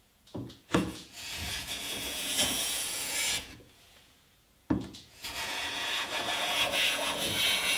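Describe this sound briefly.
Hand bench plane with a freshly sharpened iron taking shavings off a board: five cutting strokes, the first two short.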